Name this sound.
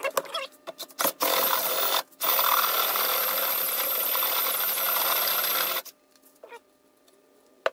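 electric drill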